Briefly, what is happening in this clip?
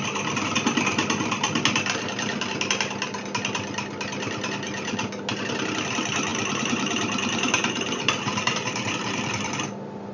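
Metal wire whisk beating dalgona coffee mixture (instant coffee, sugar and water) by hand in a small ceramic bowl: a fast, steady clatter of the tines against the bowl.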